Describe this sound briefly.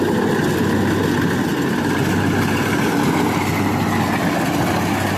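Kubota rice combine harvester running while cutting and threshing.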